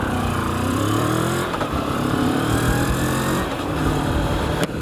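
Moto Morini X-Cape 650 motorcycle's parallel-twin engine accelerating under way. Its pitch climbs, drops at a gear change about one and a half seconds in, then climbs again more slowly, with wind rush on the helmet microphone.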